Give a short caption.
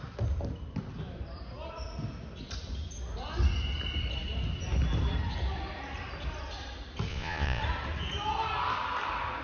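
Indoor volleyball rally in a reverberant hall.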